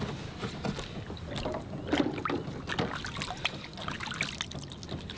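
Irregular splashing and knocking of water and hands against a small wooden boat as a caught fish is handled and slipped back over the side into the water.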